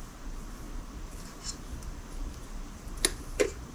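Silicone spatula scraping creamed butter and sugar off a stand mixer's flat beater, soft rubbing sounds with two light taps near the end.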